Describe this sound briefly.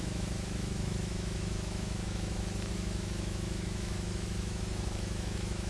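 Steady hiss and low hum of an old film soundtrack.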